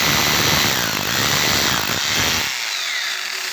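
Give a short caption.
Hand-held electric drill boring into a step with a masonry bit.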